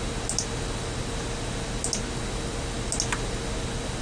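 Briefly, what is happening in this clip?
Six sharp, irregularly spaced clicks from a computer mouse and keyboard, over a steady low hum.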